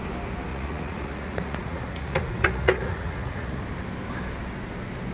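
Shanghai Mitsubishi J Series escalator running, a steady low rumble, with a few sharp clicks close together about two and a half seconds in.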